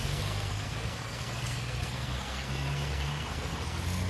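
A large bus engine running close by, its low hum shifting slightly in pitch, over the steady hiss of heavy rain on a wet road.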